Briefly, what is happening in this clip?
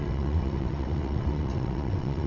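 Steady low rumble in the cabin of a Boeing 737-800 on the ground, an even engine and air-system noise with no change in pitch or level.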